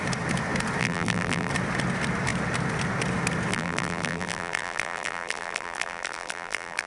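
Large seated audience applauding, a dense patter of many hands clapping that thins and dies down over the last couple of seconds.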